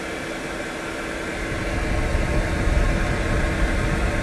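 Cheap Chinese 2 kW diesel air heater's blower fan running in its start-up phase, before the burner has fired: a steady hum with a level tone. From about one and a half seconds in, a louder low rumble of air rushes out of the outlet vent onto the microphone.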